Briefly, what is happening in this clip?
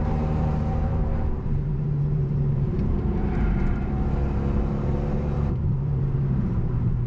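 Renault Mégane III RS's 2.0-litre turbocharged four-cylinder engine heard from inside the cabin under hard driving, its note climbing through the revs and dropping sharply at each of several gear changes and lifts.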